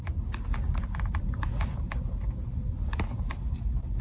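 Light, irregular tapping clicks, a few a second, over a steady low rumble inside a car cabin.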